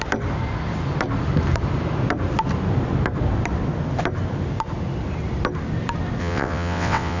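Table tennis rally on an outdoor table: the ball clicks in turn off the paddles and the table top, about two hits a second, over a steady outdoor background hiss.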